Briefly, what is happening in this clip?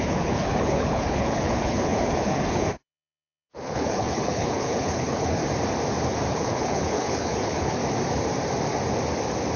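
Muddy floodwater rushing fast over a road and pouring down stone steps and a concrete channel: a steady rushing noise.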